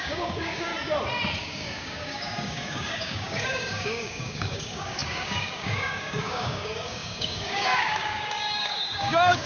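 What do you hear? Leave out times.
Basketball dribbled on a hardwood gym court, its bounces echoing in a large hall, with shouts and chatter from players and spectators over it.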